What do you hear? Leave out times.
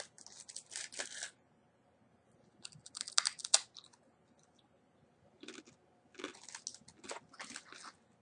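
Crisp crackling and crunching from a cream-chestnut senbei rice cracker being bitten and chewed.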